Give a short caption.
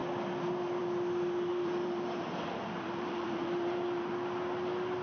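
Airbus A321 jet engines at approach power as the airliner passes on final approach: a steady rushing jet noise with a held whine running through it.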